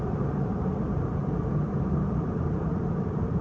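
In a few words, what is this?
airplane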